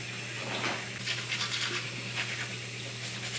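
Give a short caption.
Bathroom sink tap running steadily, with scattered small knocks and clicks of items handled at the basin.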